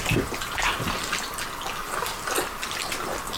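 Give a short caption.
Shiba Inu dogs chewing pieces of steak: irregular wet clicks and smacks of chewing and biting.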